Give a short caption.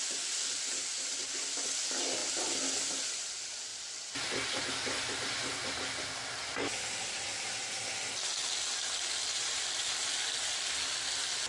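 Masala frying in hot oil in an aluminium kadai.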